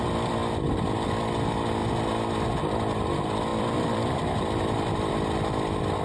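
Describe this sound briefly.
Honda CRF450R dirt bike's single-cylinder four-stroke engine revving up and down as it is ridden. Heard close up from the swingarm, over a steady rush of wind and tyre noise.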